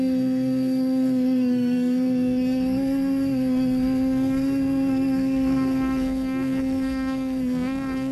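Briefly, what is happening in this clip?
TBS Discovery Pro quadcopter's 1000 kV brushless motors and propellers humming steadily in flight.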